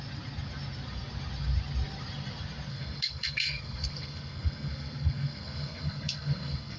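A glass mixing bowl clinking three or four times in quick succession against the rim of a stainless steel strainer about three and a half seconds in, with one more light tap near the end. A low steady rumble runs underneath.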